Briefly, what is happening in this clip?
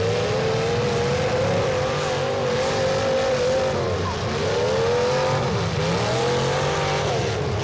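Demolition derby cars' engines revving hard at full throttle, their pitch rising and falling again and again as the cars spin their wheels in the dirt.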